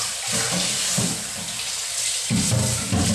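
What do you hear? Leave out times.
Kitchen faucet running into a stainless-steel sink while dishes are rinsed under it. It is a steady splash.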